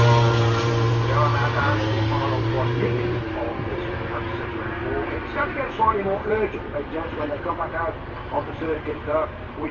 Silverstone Circuit, Towcester, UK - british motorcycle grand prix 2019 ... moto grand prix ... fp4 ...
british motorcycle grand prix 2019 ... moto grand prix free practice four ... and commentary ... copse corner ... lavalier mics clipped to sandwich box ...
England, UK, August 2019